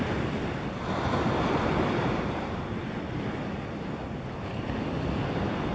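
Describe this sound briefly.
Wind rushing over the microphone: a steady hiss that swells and eases in gusts several times.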